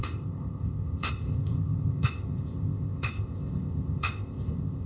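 Metronome clicking steadily at about one click a second, roughly 60 beats per minute.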